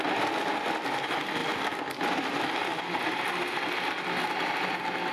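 Countertop electric blender running steadily, blending a thick milkshake with ice cubes in its jug.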